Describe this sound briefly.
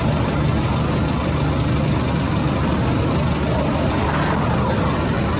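A loud, steady engine-like drone with a constant hiss over it, unchanging throughout.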